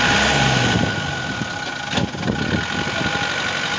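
Land Rover Defender's engine running as it crawls slowly over soft sand mounds, with a single sharp knock about two seconds in.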